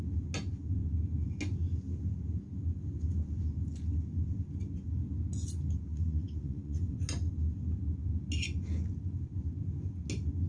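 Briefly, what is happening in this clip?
Metal spoon and fork clinking and scraping against a ceramic plate of rice, a dozen or so sharp, scattered clinks, over a steady low rumble.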